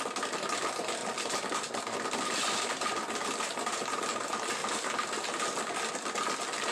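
Countertop blender running at a middle speed setting, a steady motor whine under the grinding and rattle of ice cubes being crushed in a berry smoothie. The knocking of unbroken ice shows the smoothie is not yet fully blended.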